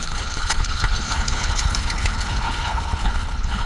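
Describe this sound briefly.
VW dune buggy engine running as the buggy drives along sand, under steady wind rumble on the microphone.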